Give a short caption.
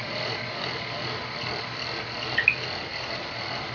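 HO-scale model freight cars rolling past on the track, a steady rolling noise of small wheels on rail.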